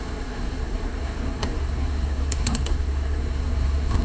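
Computer mouse clicks: a single click about one and a half seconds in, a quick run of four clicks around the middle, and one more near the end, over a faint steady low hum.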